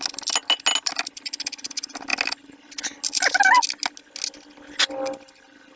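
Metal clicks, clinks and light rattles of a brake caliper being handled and seated over the disc rotor and its bracket. About halfway through there is a short wavering pitched sound, the loudest moment.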